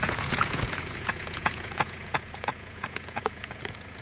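Rain falling, heard as irregular sharp taps of drops close to the microphone over a faint steady hiss; the taps thin out near the end.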